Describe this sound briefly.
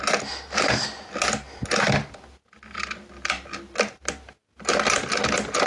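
Play-Doh toy mixer being turned, its plastic gears and mixer head giving a rapid clicking rattle as they press and spin on play dough in the bowl. There are two spells of clicking.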